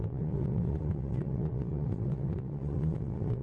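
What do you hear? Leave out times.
Steady cabin noise inside a Boeing 737-900ER in flight: a deep, even rumble from the CFM56-7B engines and airflow past the fuselage, heard from a window seat behind the wing.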